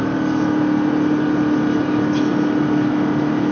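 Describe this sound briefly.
Airliner jet engines heard inside the cabin during the climb after takeoff: a steady rushing drone.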